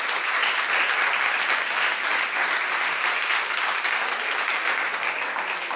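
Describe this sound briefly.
Audience applauding.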